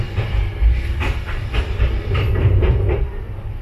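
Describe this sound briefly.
Tsugaru Railway diesel railcar running along single track: a steady low rumble of engine and wheels.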